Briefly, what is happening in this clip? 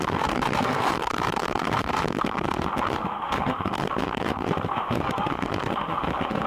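Mountain bike riding on a gravel track: a steady rattling, crunching rush of tyres on loose gravel and the bike shaking, with wind on the camera microphone.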